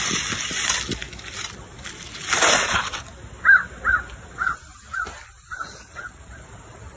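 A bird calls about seven times in quick succession, short calls roughly half a second apart, starting a little before halfway through. Before the calls there is a rush of noise lasting about three seconds.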